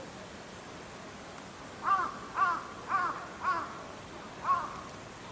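A crow cawing six times: four quick caws about half a second apart, then two more, each a second apart.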